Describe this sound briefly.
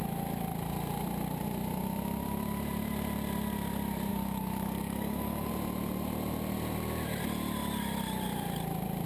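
Go-kart motor running hard through a lap.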